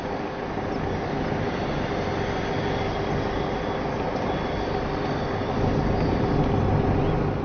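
Car engine and road noise heard from inside a moving car: a steady hum with a low drone. It grows a little louder about five and a half seconds in and fades out at the end.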